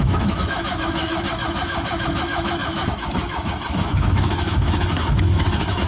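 Car engine cranking on its starter motor in a fast, steady rhythm without catching: the car won't start.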